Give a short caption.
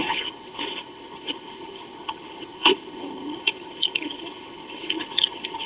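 A metal fork scraping and clicking in a stainless steel mixing bowl of floury mixture.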